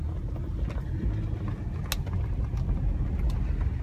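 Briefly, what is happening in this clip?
Cabin noise of an almost 20-year-old Honda car driving through snow.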